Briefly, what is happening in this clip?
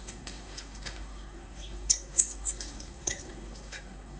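Ratchet wrench being worked on a bolt.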